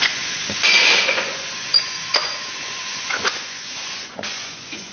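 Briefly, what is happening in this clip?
Pneumatic air chisel fitted with a hammer bit, running in several bursts to hammer leftover rivets out of a steel truck cab-mount bracket, its air exhaust hissing.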